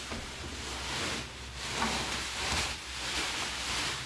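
Cardboard and plastic packaging being pulled and rubbed against a refrigerator during unboxing, a rustling, scraping noise that swells and fades several times.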